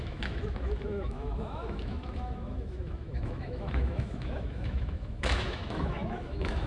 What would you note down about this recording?
sporthalle am frühen nachmittag, vorbereitung auf das spiel, inline skater hockey warmschiessen, soundmap nrw: social ambiences, topographic field recordings